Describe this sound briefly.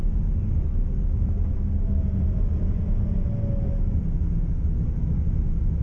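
Cabin noise of a MAN 18.350 bus at speed: steady diesel engine drone mixed with tyre and road rumble.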